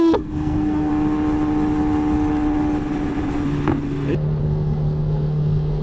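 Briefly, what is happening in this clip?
Sportbike engine running at steady revs at highway speed.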